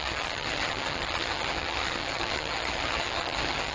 Yuanshan Park, 員山鄉 - The sound of water
in the Park, The sound of water
Sony PCM D50+ Soundman OKM II